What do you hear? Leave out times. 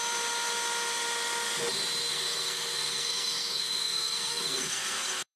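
CNC mill spindle driving a small end mill through a clear plastic block.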